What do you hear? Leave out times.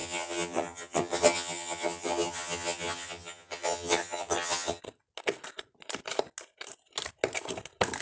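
Thin metal blade scraping and prying a thick crust of dried, cracked mud off an old vacuum cleaner's casing, with dense crackling and crunching as flakes break and come away.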